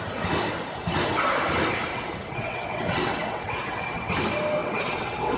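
Two Yaskawa robots arc welding at once: a steady crackling hiss from the arcs, its high part swelling and fading about every second.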